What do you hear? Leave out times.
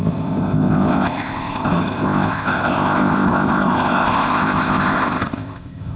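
A brushless-motor 1/10 RC buggy is driven hard over a dirt track, its motor running and tyres churning the dirt.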